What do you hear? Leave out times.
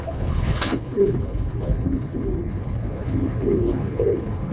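Several domestic pigeons cooing, their low warbling coos repeating on and off.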